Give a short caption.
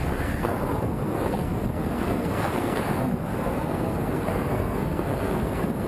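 Steady wind rushing over a helmet-mounted camera's microphone while riding a dirt bike.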